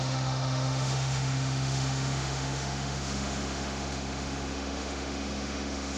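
Engine of a motorised outrigger boat running steadily with an even drone, growing a little quieter about two seconds in.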